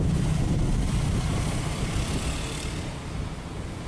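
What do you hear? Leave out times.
Rajdoot Yamaha RD350 in low-torque trim, its two-stroke parallel-twin engine running and being revved.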